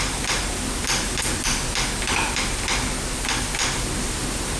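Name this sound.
rotary table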